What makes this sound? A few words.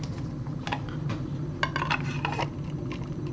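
CD handling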